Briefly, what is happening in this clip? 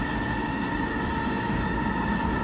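Resort tram passing close by on its guideway.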